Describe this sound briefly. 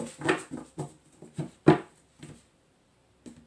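A deck of tarot cards being shuffled and handled, the cards rustling and clicking against each other, with a few sharp taps as cards or the deck are knocked down on the table.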